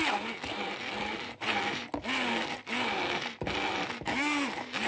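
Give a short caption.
Moulinex stick blender blending a thick garlic, ginger and onion sauce in a plastic beaker, switched on and off in quick presses. Its motor whine rises and falls in pitch with each press, a few held a little longer.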